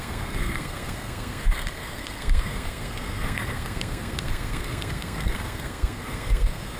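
Wind buffeting the microphone in an open field: a low rumble with a few stronger gusts, and faint crackles of dry stubble.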